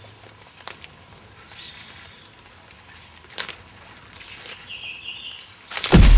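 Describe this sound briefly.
Footsteps through forest undergrowth, with a few sharp twig snaps and short bird chirps over quiet woodland ambience.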